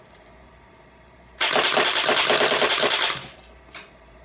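Battery-powered, Uzi-style full-auto BB gun firing one burst of about a second and a half, a fast, even rattle of shots. A single small tick follows about a second later.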